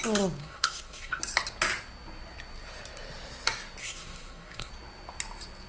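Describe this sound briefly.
Metal forks and spoons clinking and scraping on plates as people eat noodles, in scattered irregular clicks.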